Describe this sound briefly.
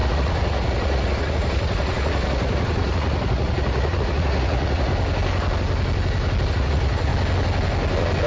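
Boeing-Vertol CH-47 Chinook twin-engine tandem-rotor helicopter hovering low, its two rotors beating in a rapid, steady, deep chop, with a thin high-pitched whine running steadily throughout.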